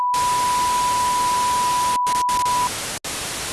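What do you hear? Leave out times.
Old television static hiss.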